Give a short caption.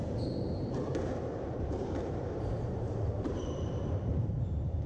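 Scattered sharp knocks of a squash ball striking racket, walls and wooden floor, with a few short high squeaks of court shoes, over a loud steady low rumble in a large echoing hall.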